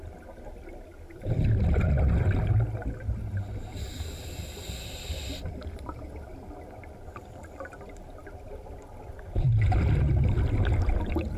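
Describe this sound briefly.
Scuba diver breathing through a regulator underwater.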